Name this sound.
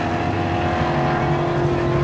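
race car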